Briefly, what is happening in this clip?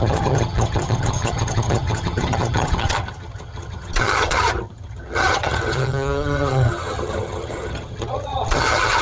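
Car engine running and revving.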